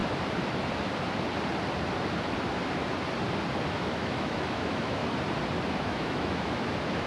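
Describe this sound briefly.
Waterfall and rocky mountain stream rushing over boulders: a steady, unbroken rush of water.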